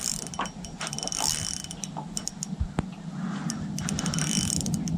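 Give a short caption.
Spinning reel being wound, its gears whirring and clicking faintly as the line is retrieved.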